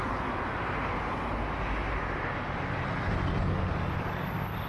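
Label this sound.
road traffic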